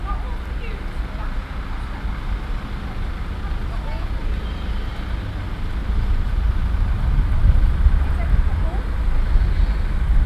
Standing by river bridge opposite car park
Newton Abbot, Devon, UK